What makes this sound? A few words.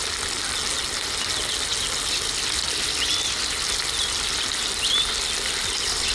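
simmering pot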